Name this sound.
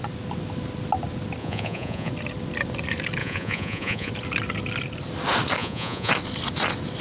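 spirit burner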